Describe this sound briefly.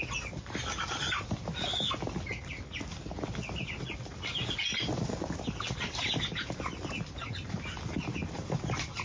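A small flock of white broiler chickens calling, with many short, overlapping calls scattered throughout.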